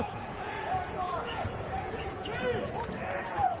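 Basketball game sound from courtside: a ball being dribbled up the court and sneakers squeaking in short pitched chirps on the hardwood floor, over steady arena crowd noise.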